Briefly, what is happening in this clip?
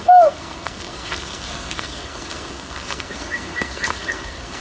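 Forest birds calling.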